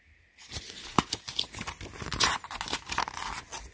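Paper pages of a picture book being turned by hand: rustling and crinkling with scattered clicks, starting about half a second in, with one sharp click about a second in.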